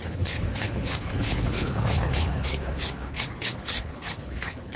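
Scales being scraped off a large catla fish with a wooden-handled hand scaler: quick, even rasping strokes, about three to four a second. A low rumble underneath swells in the middle.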